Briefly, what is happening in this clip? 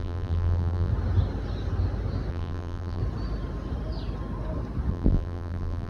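Wind buffeting the microphone as a low rumble that swells with the gusts.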